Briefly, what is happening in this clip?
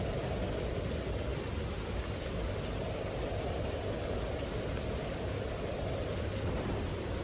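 Steady rain falling.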